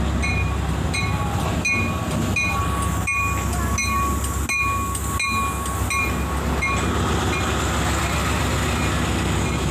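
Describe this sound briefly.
Pakistan Railways ZCU-30 (GE U30C) diesel-electric locomotive rolling slowly past at close range as the train arrives, its diesel engine a steady low rumble, with a few sharp knocks.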